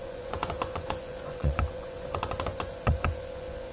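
Computer keyboard keys pressed in short, irregular clusters as text is deleted in an editor, with a couple of duller knocks among the clicks and a faint steady hum underneath.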